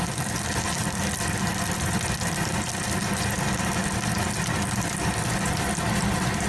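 Hot oil sizzling and crackling steadily around breaded hash brown patties shallow-frying in an aluminium pan, over a steady low rushing hum.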